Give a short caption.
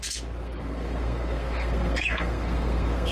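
Budgerigar chirping.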